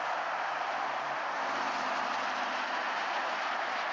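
Steady tyre and engine noise of dense freeway traffic on Interstate 35 moving below, with a faint low engine hum in the middle.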